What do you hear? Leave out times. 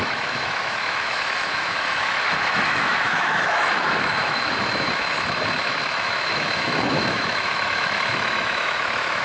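Vintage tractor engines running as tractors drive past.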